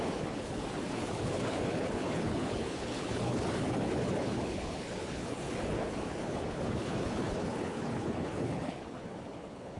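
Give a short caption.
Sea surf.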